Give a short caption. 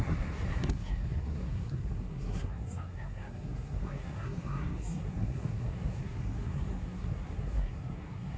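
Steady road and wind noise of a car moving at speed.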